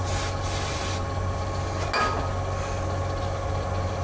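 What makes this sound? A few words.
lathe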